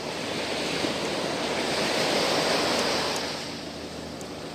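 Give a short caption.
Surf washing onto a sandy beach.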